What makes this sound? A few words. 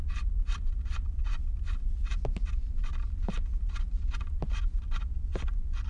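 scratching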